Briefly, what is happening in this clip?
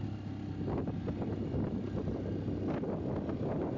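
Engine of the vehicle the recording is made from, running steadily with a low hum, heard close on board.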